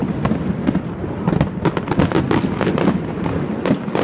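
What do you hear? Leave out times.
Fireworks display with aerial shells bursting overhead.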